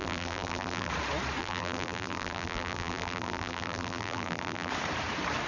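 Shallow stream running over stones: a steady rush of flowing water.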